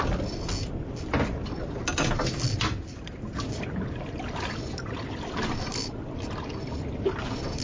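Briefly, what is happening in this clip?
Steady wind and water noise around a small boat at sea.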